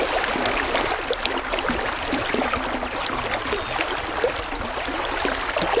Sounds of rural area - river 2
| - Description - |
Water flowing down a small river